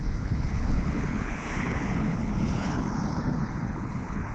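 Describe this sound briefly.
Wind rushing over the microphone of a camera mounted on the outside of a moving car, over steady road and tyre noise from the car driving along.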